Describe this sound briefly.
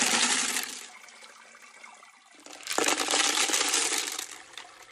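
Tumbled rocks and wet grit slurry poured from rock-tumbler barrels into a stainless steel colander, the rocks clattering against the metal as the slurry runs through.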